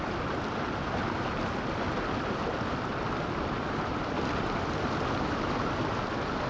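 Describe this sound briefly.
Rushing water of a rocky creek cascade, a steady, unbroken rush of white water.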